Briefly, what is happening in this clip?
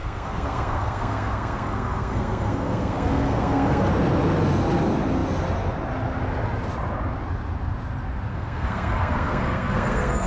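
Road traffic.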